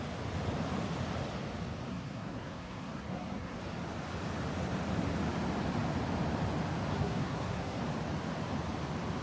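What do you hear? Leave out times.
Ocean surf breaking and washing up a sandy beach.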